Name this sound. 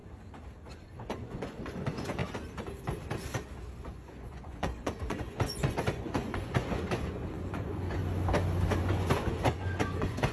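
steam locomotive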